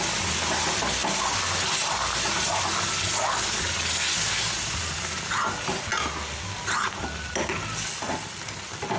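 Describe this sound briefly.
Food frying in oil in a pan, a steady sizzle, with a steel ladle scraping and knocking against the pan as the mixture is stirred.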